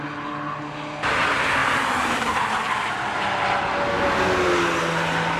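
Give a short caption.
Cars cornering hard on a race circuit, heard from trackside: engines revving up and falling away through gear changes, with tyres squealing.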